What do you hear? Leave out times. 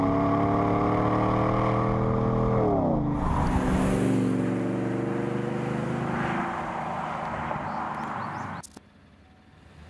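GM full-size SUV V8 with Kooks long-tube headers, Y-pipe and cat-back exhaust, loud under acceleration.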